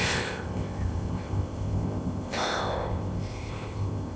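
A man's two short, forceful breaths, one at the start and one about two and a half seconds in, taken with the effort of pressing heavy dumbbells up from the floor.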